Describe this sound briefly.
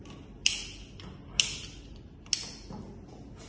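Wall-mounted light switches on a practice wiring board clicked on one after another: a series of sharp clicks.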